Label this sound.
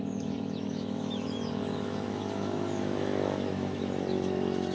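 vehicle engine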